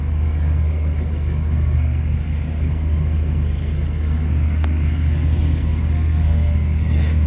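A single sharp click about four and a half seconds in: a putter striking a golf ball on the green. A steady low rumble runs underneath throughout.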